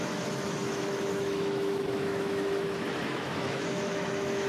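ATC nesting CNC router carving a door panel in MDF: the spindle gives a steady, even whine over the broad noise of the cut.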